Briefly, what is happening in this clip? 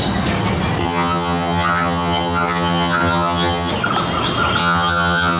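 A wooden spatula stirs thick milk in an aluminium pan, with a couple of sharp knocks against the pan.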